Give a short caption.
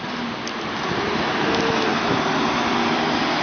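Road traffic: a motor vehicle passing close by.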